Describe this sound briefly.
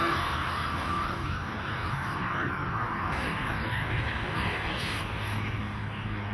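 Diesel semi trucks hauling shipping containers drive through a gate, their engines running with a steady low hum.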